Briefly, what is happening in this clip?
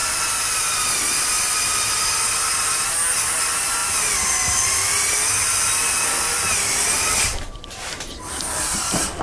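Electric drive motors and gearing of a LEGO Technic 42129 Mercedes-Benz Zetros trial truck whining as it drives over an obstacle.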